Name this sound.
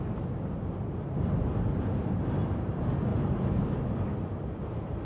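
truck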